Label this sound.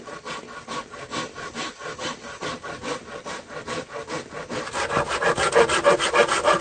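hand saw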